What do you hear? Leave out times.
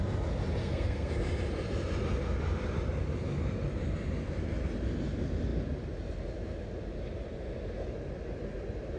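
Train passing, a steady deep rumble.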